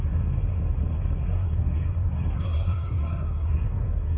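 Heavy diesel engine idling with a steady deep rumble. About two and a half seconds in, a brief high-pitched squeal sounds for around a second, and a couple of short sharp hisses come near the end.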